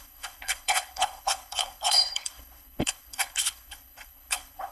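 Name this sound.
palette knife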